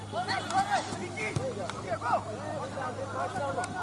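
Several voices shouting and calling over one another at a football match, over a steady low hum. A single sharp knock about one and a half seconds in.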